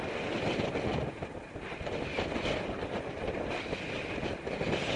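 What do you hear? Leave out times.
Wind rushing over the microphone of a camera mounted on a moving road bike, mixed with the rumble of tyres on asphalt, with small knocks and rattles from the mount throughout.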